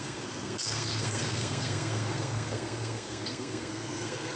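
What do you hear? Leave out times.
Palm-fruit batter fritters deep-frying in hot oil in a metal wok, a steady sizzle, with a low steady hum beneath.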